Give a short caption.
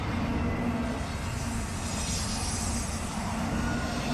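Intermodal freight train passing close by: a steady, loud rumble and rattle of double-stack container well cars and trailer flatcars rolling over the rails.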